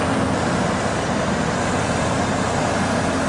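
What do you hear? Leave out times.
Heavy farm tractor diesel engines running steadily.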